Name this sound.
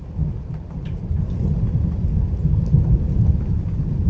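thunderstorm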